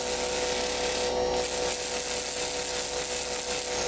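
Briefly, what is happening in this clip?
Rotary tool with a felt buffing wheel polishing a padauk wood figurine: a steady motor whine with the rubbing hiss of the wheel on the wood.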